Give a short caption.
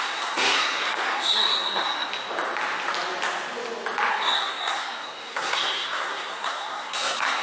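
Table tennis ball clicking against the bats and the table during rallies, in quick irregular hits, in a reverberant hall.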